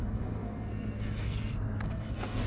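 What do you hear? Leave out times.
A steady low hum under scattered sharp clicks and a few short rushes of hiss, as a weakfish is fought on rod and reel from a fishing kayak.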